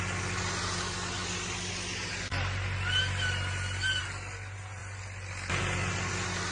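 Farm tractor's diesel engine running steadily as it pulls a cultivator through the field, with its level jumping up or down a few times.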